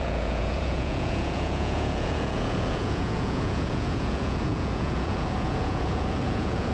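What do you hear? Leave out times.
KTM 1290 Super Adventure's V-twin engine under way, its revs rising and falling several times through the bends, over a steady rush of wind on the microphone.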